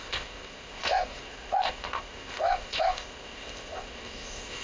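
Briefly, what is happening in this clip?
Hammer striking stones on a rocky dirt floor.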